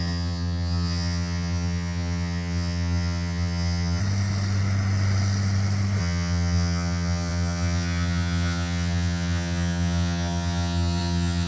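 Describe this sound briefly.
John Deere 9420 four-wheel-drive tractor's diesel engine running steadily under load as it pulls an air seeder.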